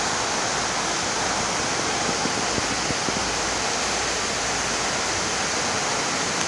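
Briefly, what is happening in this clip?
Steady rushing of moving water in a fish pond.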